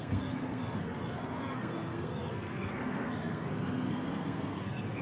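A chipmunk chipping: short, high chirps repeated about two to three times a second, breaking off about three seconds in with one more near the end, over a steady outdoor background hiss.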